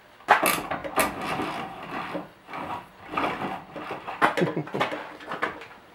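Irregular light knocks, clicks and rustling as tools and parts are handled at close range.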